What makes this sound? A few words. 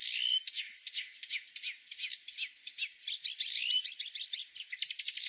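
insects and birds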